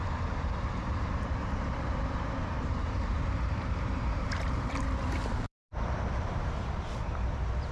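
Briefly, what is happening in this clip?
Stream water running and trickling steadily over a low rumble.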